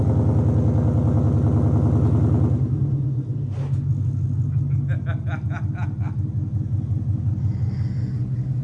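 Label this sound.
car engine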